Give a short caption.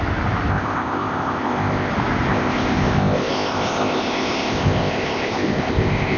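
Steady noise of road traffic, an even rumble and hiss.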